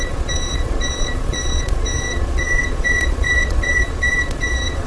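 Kaiweets HT118A multimeter's non-contact voltage beeper giving rapid short beeps, about three a second, as it senses the AC to a light close by, its high (H) indication.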